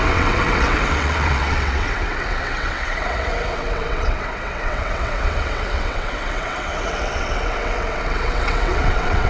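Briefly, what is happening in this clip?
Go-kart engine running at speed, its pitch rising and falling as it accelerates and slows, over a heavy low rumble.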